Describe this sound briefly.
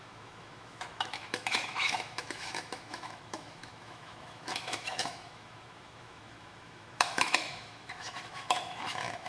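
Metal fork scraping and clinking against a tin can and a frying pan as thick condensed cream of mushroom soup is scooped out, in short bursts.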